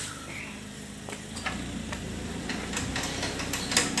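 A vehicle engine running, heard as a low hum that comes in about one and a half seconds in, with scattered light clicks and taps.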